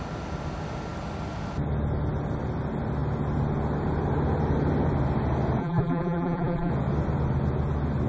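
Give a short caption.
Steady low outdoor background noise with a faint low rumble.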